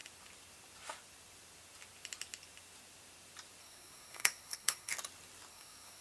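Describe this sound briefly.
A cat eating from a ceramic bowl: small crunching clicks in irregular clusters.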